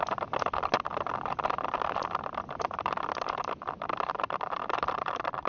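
Wind rushing over the microphone of a camera riding on a bicycle speeding downhill, with frequent sharp rattles and clicks as the bike jolts over the road surface.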